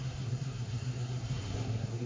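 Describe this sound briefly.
Dodge Challenger R/T's 5.7-litre Gen III Hemi V8 idling just after being started on a newly fitted Holley Sniper fabricated sheet-metal intake manifold.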